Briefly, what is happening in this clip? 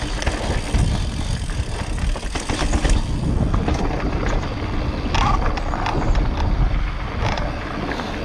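Mountain bike ridden down a rocky dirt and gravel trail: wind buffeting the camera's microphone with a deep rumble, and the bike clattering and rattling over stones.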